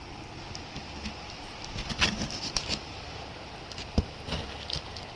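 Hands handling a cardboard shipping box up close: scraping and rubbing on the cardboard and packing tape, with a cluster of sharp knocks around the middle and one louder knock about four seconds in.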